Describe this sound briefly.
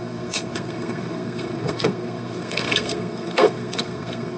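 Fabric scissors trimming lace: a few sharp metallic clicks of the closing blades.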